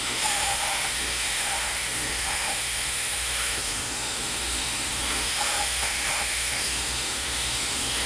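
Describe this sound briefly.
Dyson Supersonic hair dryer blowing steadily on hair pulled over a round brush: a loud airy hiss.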